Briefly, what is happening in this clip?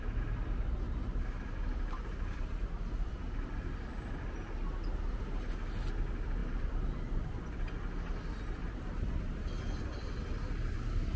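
Road traffic at a city intersection: cars, taxis, a truck and buses passing with a steady rumble of engines and tyres.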